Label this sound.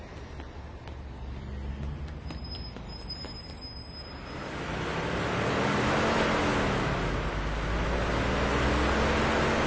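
car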